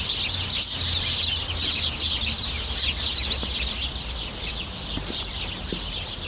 berlin, birds in a fence
recorded nov 15th, 2008.
Berlin, Germany